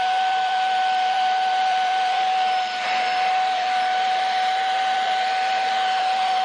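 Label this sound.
vacuum cleaner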